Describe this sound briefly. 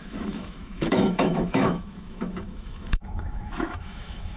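Scrapes and knocks of pots and utensils being handled.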